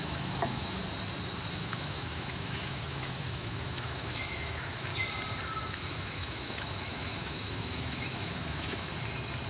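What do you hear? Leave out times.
Steady chorus of insects, a continuous high-pitched buzz that never lets up.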